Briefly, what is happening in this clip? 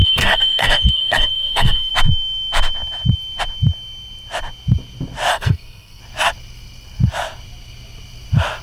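Sound-design heartbeat.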